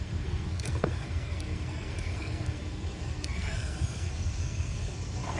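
Low, steady rumble of wind buffeting the phone's microphone, with a few small clicks.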